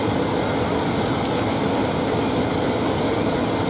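Steady, low outdoor background rumble with no distinct event.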